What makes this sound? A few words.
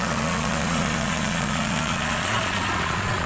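engine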